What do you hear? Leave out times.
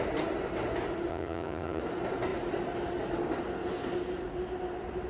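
New York City Subway train accelerating, its motors whining with a steadily rising pitch over the clicking of wheels on rail joints.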